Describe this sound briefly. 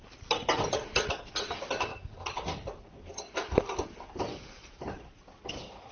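Irregular metal clicks and knocks as the clamp bolts around the door of a horizontal charcoal carbonization retort are loosened by hand.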